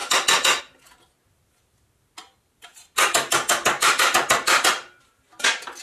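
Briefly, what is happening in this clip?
Hammer rapidly striking a rusty pressed-steel toy truck part clamped in a bench vise, bending the metal back into shape.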